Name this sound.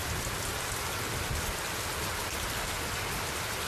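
rain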